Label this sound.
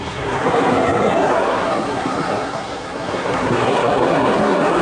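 sea waves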